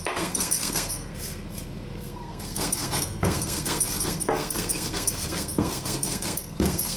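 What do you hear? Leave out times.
Green chillies, garlic and salt being ground on a silbatta, the flat stone with a stone roller.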